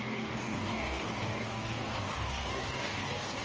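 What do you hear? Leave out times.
Classic cars and street rods driving slowly past one after another, engines running.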